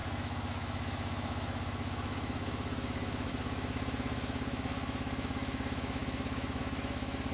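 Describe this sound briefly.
A vertical band sawmill running steadily, its blade sawing lengthwise through a long, crooked mahogany log.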